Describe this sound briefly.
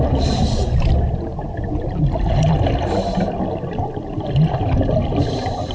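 Scuba regulator breathing heard underwater.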